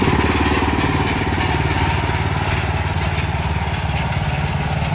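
Small engine of a homemade crop-sprayer cart running steadily under way, growing slightly fainter as the cart moves away.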